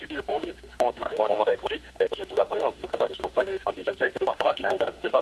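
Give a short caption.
Speech only: a voice over a telephone line, cut off above the speech range, with a steady low hum underneath.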